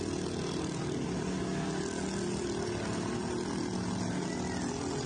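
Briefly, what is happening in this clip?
Several lawn tractor engines running and revving together in a loud, continuous din as the tractors push against one another.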